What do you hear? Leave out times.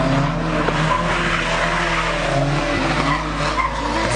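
Car tyres squealing in a string of wavering squeals that rise and fall as a sedan drifts across pavement.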